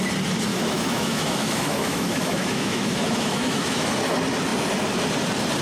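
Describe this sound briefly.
Freight train of low-sided open wagons passing close by at speed, its wheels running on the rails in a loud, steady roll.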